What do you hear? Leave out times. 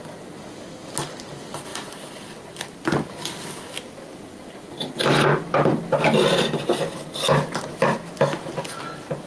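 Paper and card rustling, with scattered light taps and clicks of craft materials being handled and pressed on a tabletop.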